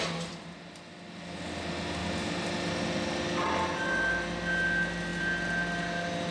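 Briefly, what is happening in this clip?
Hydraulic metal-chip briquetting press running, its pump and motor giving a steady hum.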